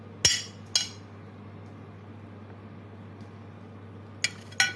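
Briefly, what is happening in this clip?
A metal spoon clinking against a ceramic plate while scooping rice: about ten sharp clinks in loose pairs and clusters, over a steady low hum.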